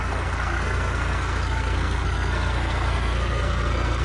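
1996 Isuzu Elf fire truck's engine idling steadily, a low even hum that grows slightly louder.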